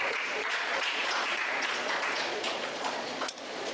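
Audience applauding with a patter of many hand claps that thins out toward the end. A single sharp click sounds about three and a half seconds in.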